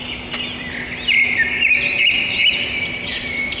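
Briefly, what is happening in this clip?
Several birds chirping and twittering together in quick overlapping whistles.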